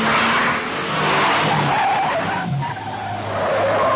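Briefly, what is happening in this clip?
Car engine revving hard, its pitch climbing and dropping with gear changes, with tyres squealing in long stretches through the turns.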